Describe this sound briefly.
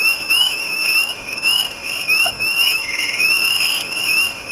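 Chorus of spring peepers: many frogs giving short, high, rising peeps that overlap continuously, with an occasional short trill among them.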